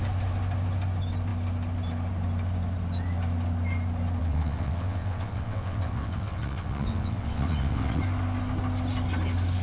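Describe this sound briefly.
Komatsu D51PX bulldozer's diesel engine running steadily and loudly under load, its pitch shifting a few times as it works.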